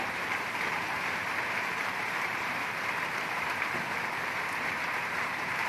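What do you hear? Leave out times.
Heavy rain pouring steadily, with water running off in streams.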